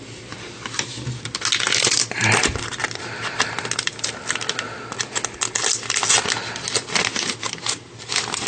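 Trading cards and their packaging being handled: soft, irregular crinkling and rustling with scattered sharper crackles.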